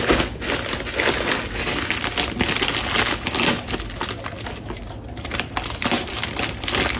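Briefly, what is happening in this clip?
Plastic poly mailer bag crinkling and rustling as it is cut open with scissors and handled, with many small clicks and snips.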